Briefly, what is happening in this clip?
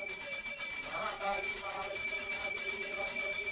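A puja handbell (ghanti) rung continuously and rapidly, its high ringing tones steady throughout, over a voice chanting in long, held notes.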